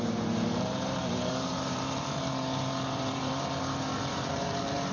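Engines of battered demolition derby minivans running steadily as the vans drive around the arena, the pitch shifting slightly up and down.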